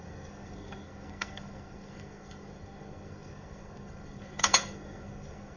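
Small ceramic bowls clinking against a ceramic plate: a faint click about a second in, then a quick double clink near the end as a bowl is handled. A steady low hum runs underneath.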